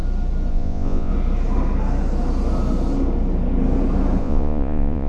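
Meitetsu 1000 series "Panorama Super" electric express train pulling out of an underground platform. Its motors and wheels give a steady low rumble that swells as the cars roll past and then trails off down the track.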